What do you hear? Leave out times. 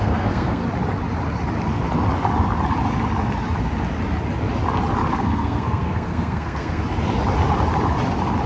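Busy city street: motor traffic running past.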